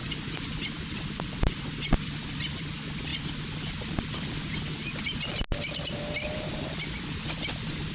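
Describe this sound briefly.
Small birds chirping, many short high chirps overlapping all through, over a faint steady low hum.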